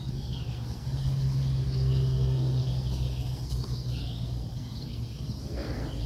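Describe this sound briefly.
Riverside ambience: a steady high chorus of small chirps.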